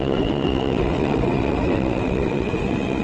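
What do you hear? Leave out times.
New York City subway train running through the station on the express track.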